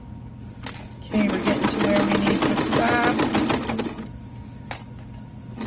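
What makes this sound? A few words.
sewing machine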